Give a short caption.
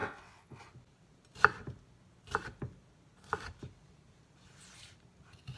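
Chef's knife cutting tomato and cucumber on a bamboo cutting board.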